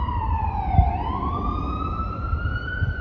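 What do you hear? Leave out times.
An emergency vehicle siren in a slow wail.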